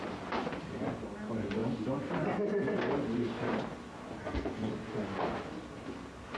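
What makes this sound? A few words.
hand strikes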